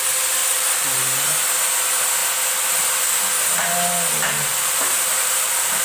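Electric arc welding on steel tubing: a steady hiss with a faint electrical hum, broken by a few light metallic clinks in the second half as the steel tubes are handled.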